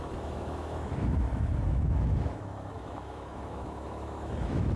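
Yamaha Ténéré 250's single-cylinder engine running as the motorcycle rides along, with wind rumbling on the microphone. The rumble swells twice, about a second in and again near the end.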